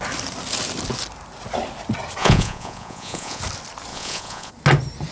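Rustling, then dull thumps: a sharp one about halfway through, the loudest, and another near the end, with a few softer knocks between.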